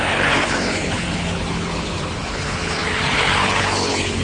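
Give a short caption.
Road traffic.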